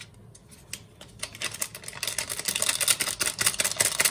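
Small paper sachet of baking powder crinkling as it is squeezed and shaken out over a mixing bowl: a rapid run of crackles that grows louder about one and a half seconds in and stops abruptly.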